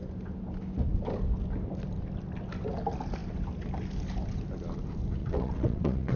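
Water lapping and splashing around a small fishing boat, over a steady low hum, with scattered knocks from gear being handled on the deck.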